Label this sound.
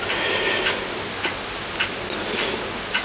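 ticking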